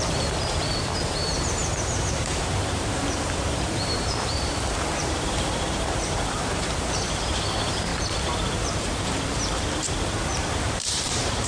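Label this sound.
forest ambience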